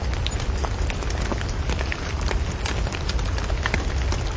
Drops of rain in a silent forest by night. Loud drops are falling on a soil of fallen wet leaves.
France, jan 2023
Recorded with schoeps AB ORTF
recorded on Sounddevice mixpre6